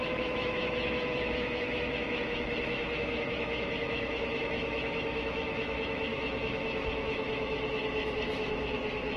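Converted GE J79 turbojet running down, its compressor coasting: a steady whine and rumble whose tones slowly fall in pitch, heard from inside the intake.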